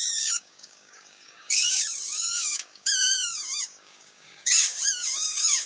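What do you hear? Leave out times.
Newborn puppies crying in a series of high-pitched, wavering whines.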